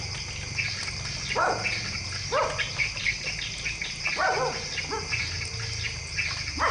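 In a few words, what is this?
dog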